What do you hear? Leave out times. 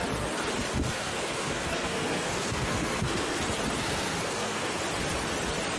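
Heavy rain falling steadily, a dense, even hiss, with a few dull low thumps standing out.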